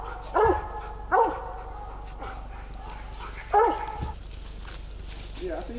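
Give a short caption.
A squirrel dog barking treed, its bark telling the hunters a squirrel is up the tree.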